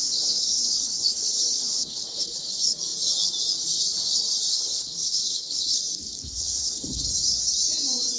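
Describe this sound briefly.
A steady, loud high-pitched hiss that flickers without a break, with a faint low murmur beneath it.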